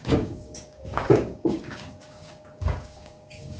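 Fabric baby wrap being pulled and tucked on the body: cloth handling noise with four or five soft, separate thumps spread over a few seconds.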